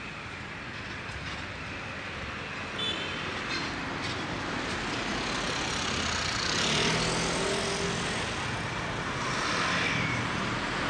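Road traffic on a busy street: engines of passing vehicles over a steady wash of tyre and street noise, swelling twice as vehicles pass close, about six and nine seconds in.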